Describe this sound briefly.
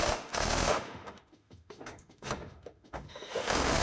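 Cordless drill driving fasteners through the plastic wall panels, run in short bursts.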